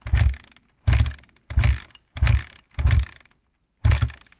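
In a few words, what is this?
dirt bike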